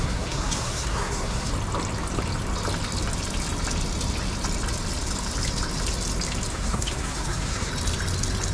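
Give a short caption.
Thin streams of water trickling and splashing steadily from holes in a bamboo pipe into a stone shrine purification basin (chōzubachi), over a low rumble.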